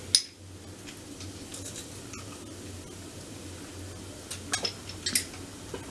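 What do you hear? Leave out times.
Cooking utensils knocking against a stainless saucepan while vegetables are stirred.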